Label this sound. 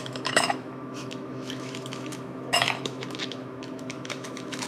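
pouring liquid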